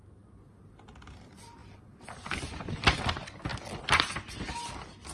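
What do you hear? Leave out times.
Model-kit instruction-manual pages being handled and turned: paper rustling and flapping with several sharp snaps.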